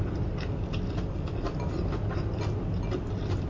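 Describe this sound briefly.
Close-up chewing of fried rice eaten by hand, with many small scattered mouth clicks and smacks over a steady low background hum.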